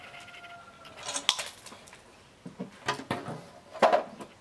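Sheet-metal TV bracket being handled and set down: several metallic clinks and knocks, the loudest near the end.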